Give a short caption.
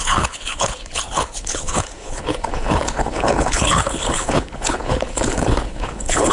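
White crushed ice being bitten and chewed: a dense, irregular run of sharp, loud crunches and crackles.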